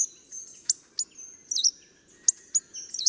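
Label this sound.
hawfinch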